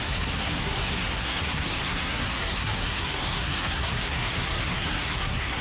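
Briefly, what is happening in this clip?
Wind buffeting the phone's microphone over the steady hiss of surf washing onto the shore: a loud, unbroken rushing noise with a rough, gusty rumble underneath.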